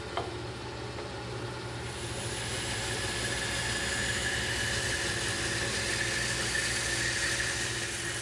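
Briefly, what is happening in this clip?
Bandsaw resawing a 1/16-inch veneer slice off a quarter-sawn white oak board: the motor runs steadily, and the blade in the cut adds a hiss and a high tone.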